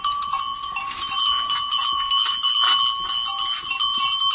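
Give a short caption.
A small metal collar bell on a puppy jangling almost continuously, its clapper clinking over and over so the ring barely dies away.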